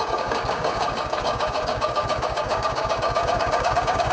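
An old tractor's diesel engine, low on compression, being cranked by its starter with a fast, even clatter and a whine that rises a little in the second half. A handheld hair dryer runs alongside, blowing warm air into the intake to help it start.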